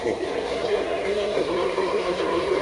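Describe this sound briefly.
Whine of a radio-controlled truck's electric motor and plastic gearbox as it drives, a continuous high squealing sound whose pitch wavers up and down with throttle and load, over a fine rapid ticking of the gears.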